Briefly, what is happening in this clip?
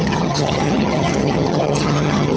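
Steady outdoor noise beside a rowing pontoon.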